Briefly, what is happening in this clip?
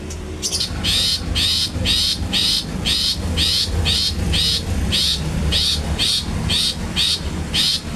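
Long-tailed shrike (cendet) giving short, harsh 'tet' calls.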